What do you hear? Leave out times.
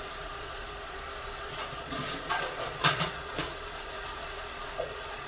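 A metal lid clinks onto a wok.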